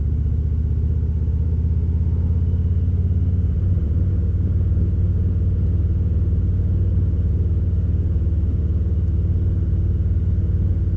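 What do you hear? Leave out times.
Harley-Davidson motorcycle's V-twin engine running steadily at road speed, with wind and road noise, heard from on the bike.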